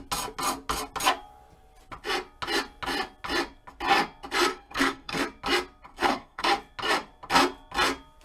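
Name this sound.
file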